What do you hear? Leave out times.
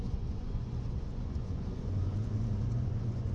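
Cabin noise in a moving fifth-generation Toyota Prius hybrid on a wet road: road and tyre noise with the petrol engine's drone coming through into the cabin.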